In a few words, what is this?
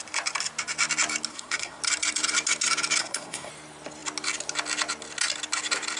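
ratchet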